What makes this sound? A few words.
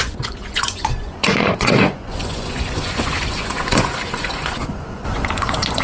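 pouring liquid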